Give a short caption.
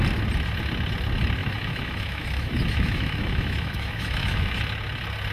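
Mahindra 475 DI diesel tractor engine running steadily as it pulls a tined cultivator through a dry field.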